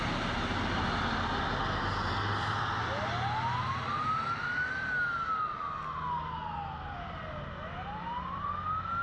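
Fire department ladder truck pulling away with its engine running, then its siren starts about two and a half seconds in: a slow wail that rises, falls and rises again, fading a little as the truck drives off.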